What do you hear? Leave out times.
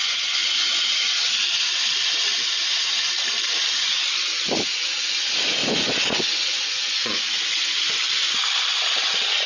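Tap water running steadily from a faucet into a sink and splashing over a rifle magazine held in the stream.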